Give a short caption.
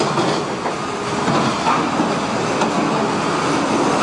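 Car-factory assembly-line machinery: a steady mechanical din with scattered clanks and knocks.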